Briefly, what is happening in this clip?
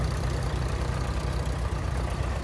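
1984 Case IH 485 tractor's diesel engine idling steadily with an even low pulse.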